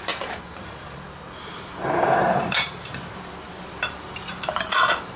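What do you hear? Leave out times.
A metal ladle clinking and scraping against a stainless steel pot and a plastic funnel as tomato sauce is ladled into glass jars, with glass jars and their twist-off lids knocking on a wooden board. The clinks and knocks come one at a time.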